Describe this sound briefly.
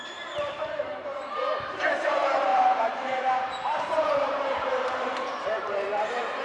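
Indoor volleyball rally in a large sports hall: sharp smacks of the ball being served and played, with short squeaks from players' shoes on the court over a steady crowd din.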